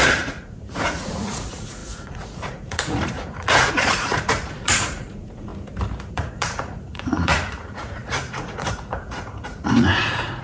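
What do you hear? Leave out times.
Sections of plastic-roadbed model train track being handled and forced together: scattered clicks and knocks, with several sharper snaps, as the stiff track joints resist being pushed home.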